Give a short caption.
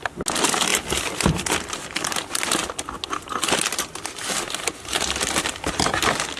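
Plastic courier mailer bag crinkling and rustling as it is handled and cut open with scissors.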